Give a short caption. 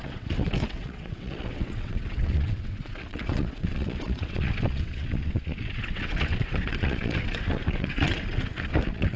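Mountain bike riding down a dirt trail: wind buffeting the camera microphone over tyres rolling on dirt and dry leaves, with frequent knocks and rattles from the bike over rough ground.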